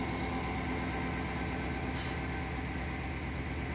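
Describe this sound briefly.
Engine of a road-construction machine running steadily at a constant speed.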